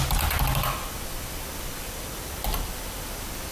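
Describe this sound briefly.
Typing on a computer keyboard.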